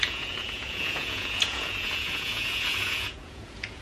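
Aerosol can of whipped cream spraying: a steady hiss that cuts off suddenly a little past three seconds in, with a click or two along the way.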